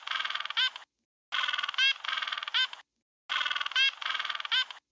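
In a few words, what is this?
penguin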